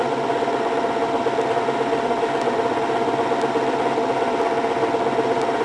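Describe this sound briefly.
A small motor whirring steadily with a fine, even rattle and a constant hum.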